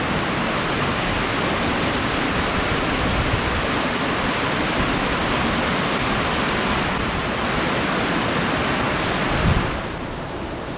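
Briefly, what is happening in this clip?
Small woodland waterfall pouring over rocks: a steady rush of water.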